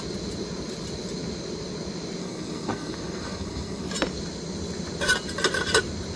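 Small gas canister camp stove burning with a steady hiss, with a few light metal clinks near the end.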